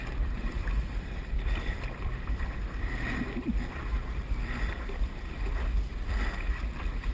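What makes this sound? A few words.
paddle splashing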